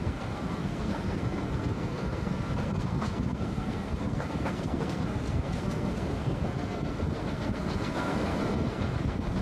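Passenger train running along the line, heard from on board: a steady rumble of wheels on track with irregular rail clicks and a faint steady high whine. A brief rush of hiss comes about eight seconds in.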